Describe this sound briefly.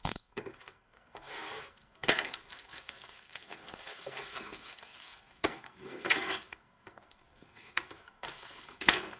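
Cardboard box of trading cards being opened and handled on a table: rustling of cardboard and wrapping, broken by several sharp knocks and taps.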